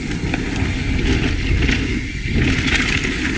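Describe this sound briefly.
Mountain bike riding fast down a dirt singletrack: a continuous rush of tyres rolling on dirt and air past the camera microphone, with frequent small knocks and rattles from the bike over bumps.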